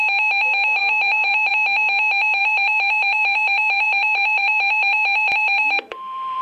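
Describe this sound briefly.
Reecom weather alert radio sounding its warning alarm.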